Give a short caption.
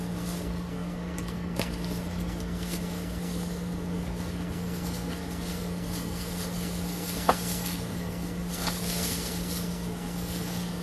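Plastic shopping bag rustling and items being moved about on a table.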